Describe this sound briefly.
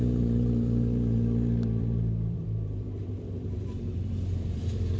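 A vehicle engine running steadily.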